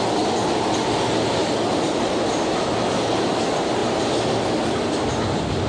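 New York City Subway train running close past the platform: a loud, steady rumble of steel wheels on the rails.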